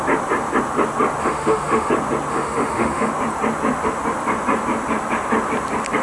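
BR Standard Class 9F 2-10-0 steam locomotive working hard up the climb towards the tunnel. Its exhaust beats come in an even rhythm of about four to five a second.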